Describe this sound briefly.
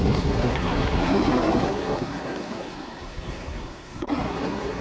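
Wind rushing over the microphone during a snowboard run.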